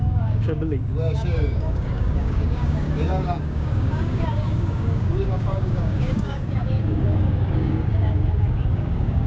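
Outdoor street noise: a steady low rumble with indistinct voices talking throughout.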